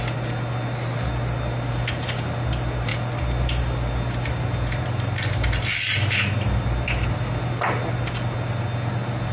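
Small clicks, taps and light rattles of carburetor parts and a gasket being handled and fitted onto a Honda GX35 engine, with a louder scrape about five and a half seconds in and a single knock about two seconds later, over a steady low hum.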